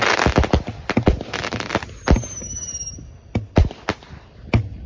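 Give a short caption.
Barrage of twelve Roman candles firing in quick succession: a dense run of pops and booms as the shots leave the tubes and burst, with short whistles falling in pitch among them.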